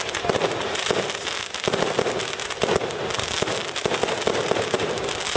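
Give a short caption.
Aerial fireworks going off in a dense, unbroken barrage of bangs and crackles, many bursts overlapping.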